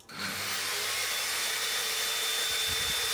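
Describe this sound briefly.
Power saw cutting through 12 mm hardwood plywood.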